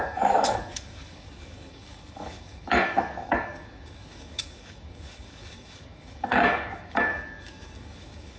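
Sharp clinks against a ceramic mug of melted butter as a basting brush is dipped into it, in two pairs about two and a half and about six and a half seconds in; the loudest ones ring briefly. A short soft rustle of handling comes at the start.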